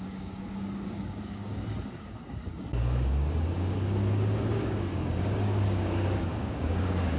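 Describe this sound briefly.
Road traffic.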